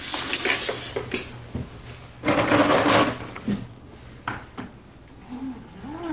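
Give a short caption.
Plastic LEGO bricks clicking and clattering as they are handled and pressed together.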